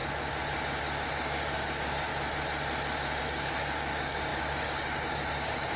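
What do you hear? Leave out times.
Heavy machinery diesel engine running steadily under load, with a constant high whine over it and a few light clicks and knocks.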